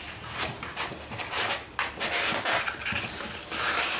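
Hands rummaging in a cardboard advent calendar's drawers: irregular rustling and light taps of cardboard, with two sharper clicks about two seconds in and again shortly after.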